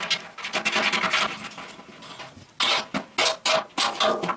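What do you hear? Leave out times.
Hands-on workshop handling: a thin plastic hardware bag crinkling as it is opened and rummaged, with small metal fittings clicking and knocks and scrapes from a metal trash can and its lid.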